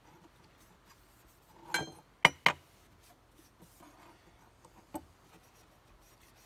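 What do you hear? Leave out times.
Steel wool rubbing on a steel rifle barrel, faint scrubbing that carries off the rust a browning coat has raised. It is broken by scattered sharp knocks.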